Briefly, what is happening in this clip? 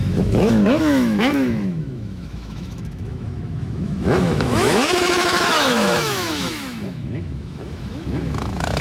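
Sport motorcycles passing close by one after another, each engine note dropping in pitch as it goes past.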